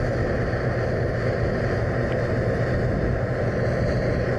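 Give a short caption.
Claas Lexion 670 TT combine harvester running close by while harvesting, a steady loud machine hum.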